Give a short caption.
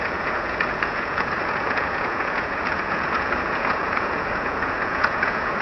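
Model train of coal hopper cars running along the layout's track: a steady rolling rush from the small metal wheels, with many faint irregular clicks as they pass over rail joints.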